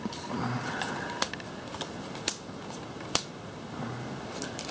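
Trading cards being set down one at a time on a tabletop: four sharp taps about a second apart, over faint room noise.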